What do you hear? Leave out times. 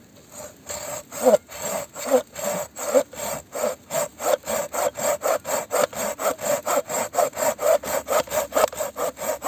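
Silky Pocketboy folding pull saw with a 170 mm blade cutting through a branch about 5–6 cm thick, in a rapid, steady rhythm of rasping strokes.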